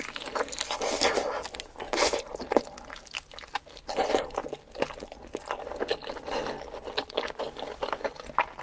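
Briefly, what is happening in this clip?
Close-miked eating: a person chewing mouthfuls of rice and chicken curry eaten by hand and biting into a curried chicken leg, with many small clicks throughout.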